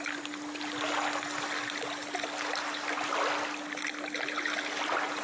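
River water splashing and gurgling in irregular small spatters, with a steady low hum held underneath.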